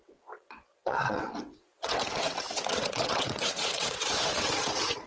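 A short loud sound about a second in, then a stiff paper takeout bag being unfolded and pulled open: a dense crackling rustle of paper lasting about three seconds.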